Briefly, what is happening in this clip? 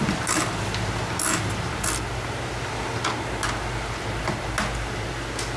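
Small clicks and light knocks of plastic and metal parts as a chainsaw carburetor and its throttle linkage are handled and seated back in place.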